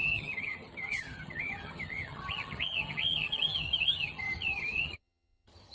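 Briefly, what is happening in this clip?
Chinese hwamei singing.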